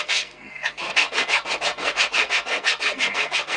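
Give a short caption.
Hand-sanding the edge of a rolled 30 thou plasticard tube with a small abrasive held in the fingers: rapid, even rubbing strokes.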